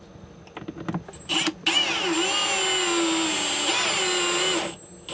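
Cordless drill driving a screw through a strap bracket into the wooden cabinet wall. After a click and a few light ticks, the motor runs for about three and a half seconds, its pitch dipping and rising as the speed changes, then stops.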